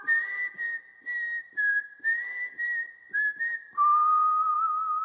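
A person whistling a short tune: several short notes stepping up and down, then a long held lower note with a slight wobble that fades out near the end.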